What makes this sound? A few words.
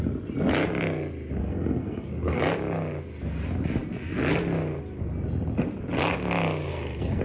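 car exhaust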